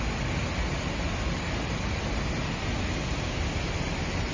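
Steady rushing rumble of traffic and buses at a busy bus terminal, with no distinct engine note or horn standing out.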